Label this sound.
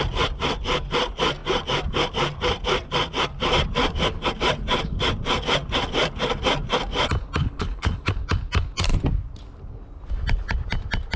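hand saw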